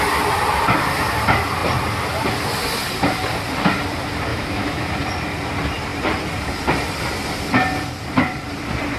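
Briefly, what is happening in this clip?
Train running on the rails, with wheels clicking over rail joints.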